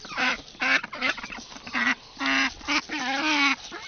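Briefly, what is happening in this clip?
A flock of ducklings peeping nonstop with high, rapid calls.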